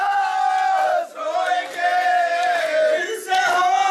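Men chanting a noha, a Shia lament, in unison into a microphone. The phrases are made of long held notes, with short breaks about a second in and again near the end.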